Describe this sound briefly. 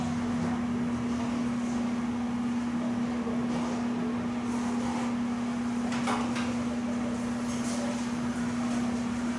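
Steady electrical or mechanical hum, one even tone over room noise, with a few faint clicks and rustles.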